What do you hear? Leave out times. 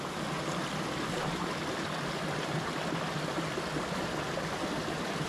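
Small brook running in a shallow riffle over rocks.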